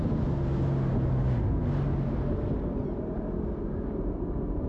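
Supercharged 2016 Sea-Doo RXP 300 personal watercraft running at speed, its engine drone buried under the rush of spray and hull slap, with wind buffeting the microphone. The rushing eases a little in the second half as the ski slows.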